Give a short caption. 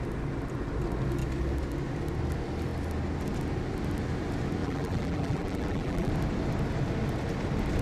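Steady cabin noise from inside a moving car: a continuous low rumble of engine and road noise.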